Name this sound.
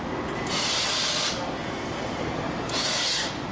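CNC machine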